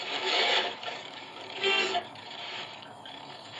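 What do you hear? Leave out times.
Spirit box sweeping through radio stations.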